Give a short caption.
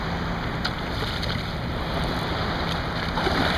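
Steady wind and water noise from small waves lapping, with wind on the microphone.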